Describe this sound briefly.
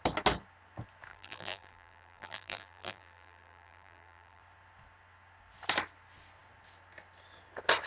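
Cardboard trading-card boxes being handled on a table: a series of short knocks and scrapes in clusters.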